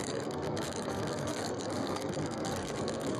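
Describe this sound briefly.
A 4x4 driving slowly on a gravel track: steady tyre-on-gravel and engine noise heard from inside the vehicle, with scattered sharp clicks and knocks.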